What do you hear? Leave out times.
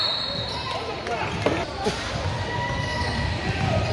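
Basketball bouncing on a gym court during a game, with indistinct voices of players and spectators echoing in the hall. A few short high squeaks come in now and then.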